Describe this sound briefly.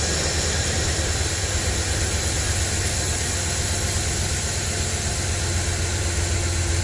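Dodge Ram 1500 pickup's gasoline V8 idling steadily with the hood open.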